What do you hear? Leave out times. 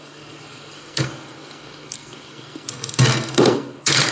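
Frost being scraped off the inside wall of a freezer in rough rasping strokes.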